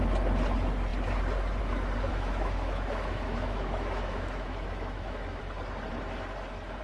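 Steady rushing seaside ambience, with a low rumble under it, fading out gradually.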